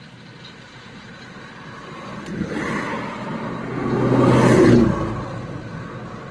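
A road vehicle passing close by: engine and tyre noise swell to a loud peak about four and a half seconds in, drop in pitch as it goes past, and fade away.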